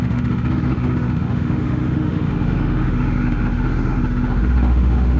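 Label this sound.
car engine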